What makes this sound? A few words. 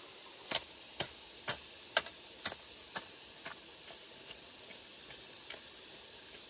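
clicks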